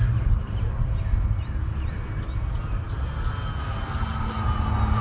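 Electric RC plane's motor and propeller droning high overhead, a faint whine that bends gently in pitch over the last few seconds, with wind rumbling on the microphone.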